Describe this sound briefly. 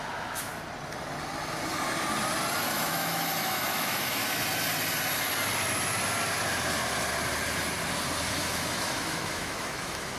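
A Pierce fire engine's diesel idles with a short air-brake hiss.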